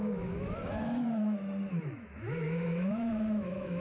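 Armattan Rooster FPV quadcopter's Brotherhobby Returner R6 brushless motors and HQ 5.1-inch three-blade props whining, the pitch rising and falling with throttle. A little over one and a half seconds in, the pitch dips sharply as the throttle is cut, then climbs back.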